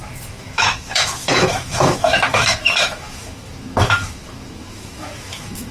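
A quick run of sharp clinks and knocks of kitchen utensils against a plate and a wooden countertop, lasting about two seconds, with one more knock about a second later.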